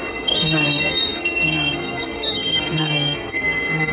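Wind chimes ringing: a scatter of clear, high bell-like tones that strike one after another and ring on, over short low hum pulses about once a second.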